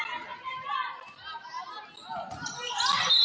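A basketball dribbling on a hardwood gym floor amid players' shouts, then a short, loud referee's whistle blast near the end, stopping play.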